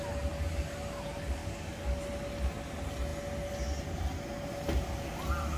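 Outdoor night-time ambience: an uneven low rumble with a steady hum, faint voices in the distance near the end, and a sharp click about four and a half seconds in.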